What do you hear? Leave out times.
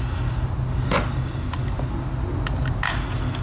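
Scattered small clicks and taps of a PlayStation 4 DualShock 4 controller's plastic shell being handled and its back-case screws undone with a small screwdriver.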